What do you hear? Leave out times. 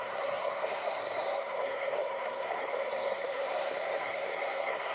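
Handheld hair dryer switched up to a faster fan speed.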